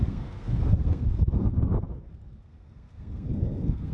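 Strong gusty wind buffeting the microphone in a storm. It is heavy for the first two seconds, dies down briefly, then picks up again near the end.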